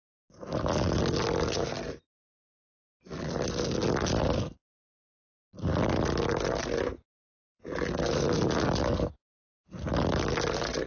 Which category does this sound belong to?
Sound effects > Other